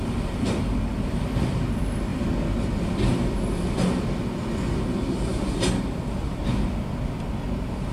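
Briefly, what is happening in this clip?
Freight train of autorack cars rolling past at a grade crossing: a steady rumble of wheels on rail.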